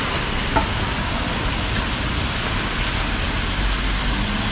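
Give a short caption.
Street traffic noise.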